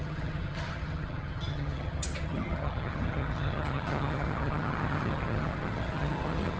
Xinsheng Rd., Taitung City - In front of the convenience store
In front of supermarket convenience, Traffic Sound, Moon Festival
there are many people on the road in the evening, Barbecue